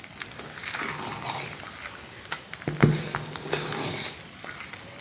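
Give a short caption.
A steel spoon stirring and folding thick fermented ragi idli batter in a steel bowl: soft wet scraping and squelching, with a few short knocks of the spoon against the bowl.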